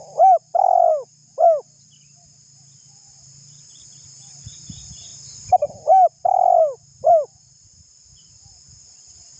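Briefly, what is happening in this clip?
Spotted dove cooing.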